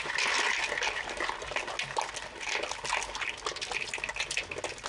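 Hot coffee being poured from a glass carafe onto ice in a glass mason jar: a steady pour with many small clicks and crackles through it.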